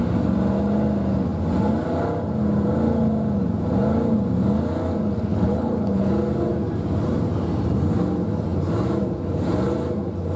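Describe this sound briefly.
Mega trucks' engines revving as the trucks churn through a mud hole, the engine note rising and falling again and again.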